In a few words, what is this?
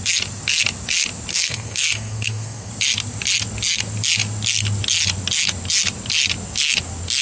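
ratchet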